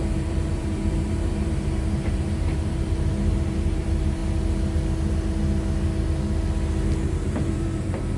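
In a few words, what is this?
machinery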